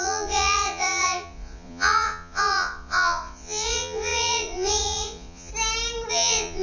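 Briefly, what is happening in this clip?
A young girl singing a short rhyme unaccompanied, in short phrases of held notes with brief breaks between them.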